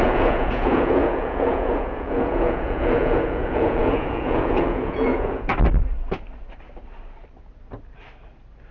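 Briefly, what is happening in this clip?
Handling noise on the built-in microphone of cheap plastic spy-camera glasses.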